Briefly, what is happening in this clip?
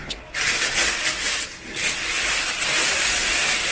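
A thin plastic carrier bag of fresh greens rustling and crinkling as it is handled and moved.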